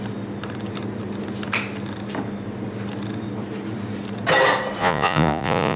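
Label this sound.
biscuit cutter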